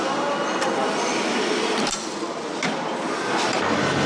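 Helicopter assembly shop ambience: a steady background noise with a few sharp clanks and knocks, the loudest about one and a half seconds in. A low steady hum joins near the end.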